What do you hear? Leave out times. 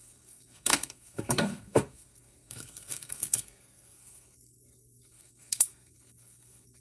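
Pens and markers clicking and rattling against each other as a hand rummages through a desk drawer, in several bursts of clatter.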